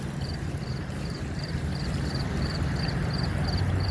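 Water running down a small rock waterfall in a garden stream, a steady rushing hiss, with a cricket chirping evenly about two and a half times a second and a low steady hum underneath.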